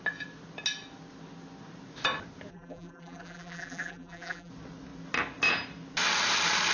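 A metal spoon clinks and taps several times against a china plate and the plastic grinder jar. About six seconds in, an electric mixer-grinder starts with a sudden loud, steady rushing noise as it grinds the soaked chilies, Bengal gram and spices into masala chutney.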